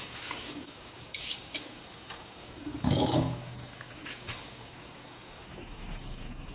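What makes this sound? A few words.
electrical hiss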